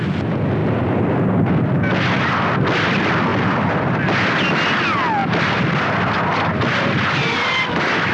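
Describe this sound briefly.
Battle sounds: continuous heavy gunfire, rapid shots running together into a steady din.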